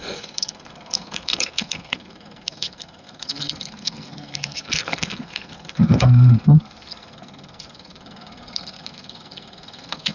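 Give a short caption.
Water splashing and sloshing against a canoe in irregular bursts.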